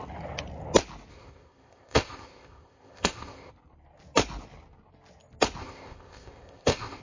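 Seven pistol shots from a 5-inch 1911 in .45 ACP, fired steadily a little over a second apart, each with a short echo trailing off.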